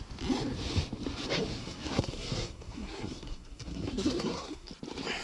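Zipper being pulled open around the lid of a collapsible fabric fish bucket, with irregular rustling and scraping as the bag is handled.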